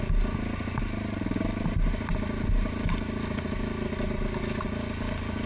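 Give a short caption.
Dirt bike engine running while it is ridden along a bumpy woodland trail, its pitch rising and falling with the throttle, with frequent knocks and rattles from the rough ground.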